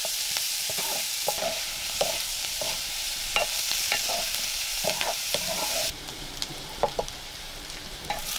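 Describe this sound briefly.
Chopped shallots sizzling in hot oil in an iron wok-style pan, a steady frying hiss, while a spatula stirs them with frequent knocks and scrapes against the pan.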